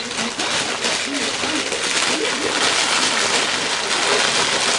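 Shiny green gift-wrapping paper rustling and crinkling as a small child's hands pull at it, a continuous crackly hiss that grows stronger about halfway through.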